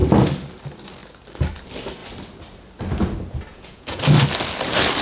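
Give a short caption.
Handling noise from unpacking a toaster: plastic wrap rustling and crinkling, and cardboard packaging scraping, with repeated thuds and knocks as the wrapped toaster is lifted out of its box and set down on a wooden table.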